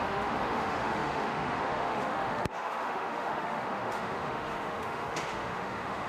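Steady traffic and garage ambience, an even rushing noise that drops abruptly a little under three seconds in and then carries on slightly quieter, with a faint click near the end.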